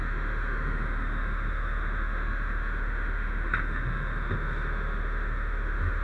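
Steady engine hum and cab noise heard from inside a fire engine's cab, with one short click about three and a half seconds in.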